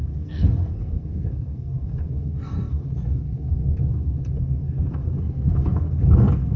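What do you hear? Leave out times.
Steady low rumble of a car driving, heard from inside the cabin, with a few short noises close to the microphone.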